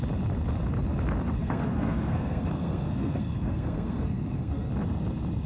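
Kubota M6040SU tractor's diesel engine running steadily under load while it pulls a rotary tiller through paddy mud, with wind buffeting the microphone.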